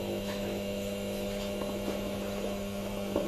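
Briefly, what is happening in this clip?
Small battery-powered electric motor and fan of a homemade plastic-bottle vacuum cleaner running with a steady hum while it sucks up sawdust through its tube.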